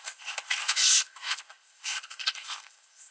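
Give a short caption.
Irregular clatter, knocks and scrapes of wood and metal being handled: the wooden cart frame taken apart and the drum sander lifted and set down.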